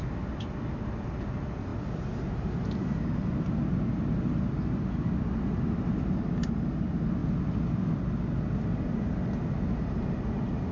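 Steady airliner cabin noise in flight, the low rumble of engines and airflow heard from inside the cabin at a window seat, with a few faint ticks over it.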